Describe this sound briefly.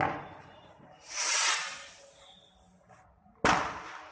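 Fireworks going off.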